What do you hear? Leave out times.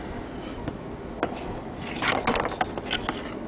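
Irregular clicks, knocks and scrapes of small metal parts being handled: the cast-iron hand crank attachment of a Willcox & Gibbs sewing machine and its loose fittings, knocking in several short clusters.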